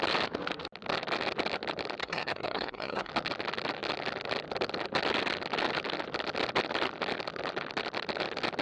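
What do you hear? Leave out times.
Steady loud rush of wind and motion noise on a moving action camera's microphone during a ride.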